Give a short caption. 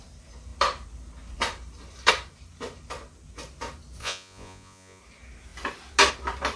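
Irregular sharp clicks and knocks of a black hard-plastic part being turned over and handled in the hands. The part is broken, with pieces loose inside it.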